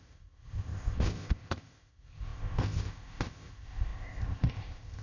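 Aerial firework shells bursting: about eight sharp bangs at irregular intervals, with a low rumble between them.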